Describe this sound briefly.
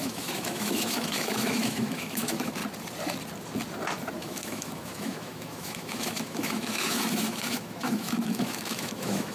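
Plastic flower sleeves crinkling and rustling as bunches of hydrangeas are handled and packed into a cardboard box, with scattered light taps and clicks.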